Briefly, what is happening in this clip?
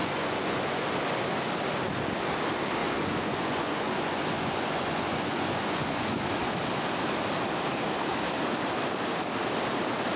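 Steady rush of water tumbling over rock cascades below a large waterfall, an even, unbroken roar.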